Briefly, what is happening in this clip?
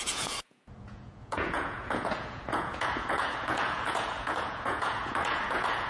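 Table tennis ball being struck repeatedly by a bat faced with Butterfly Dignics rubber and bouncing on the table.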